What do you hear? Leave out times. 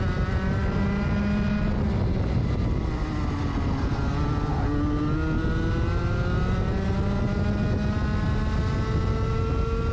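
Rotax Max 125 cc two-stroke kart engine at racing speed, recorded on board.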